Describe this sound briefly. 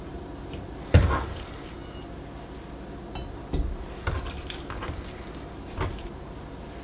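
Raw chicken pieces dropped by hand into empty glass quart canning jars: about five scattered soft thuds and glassy clinks.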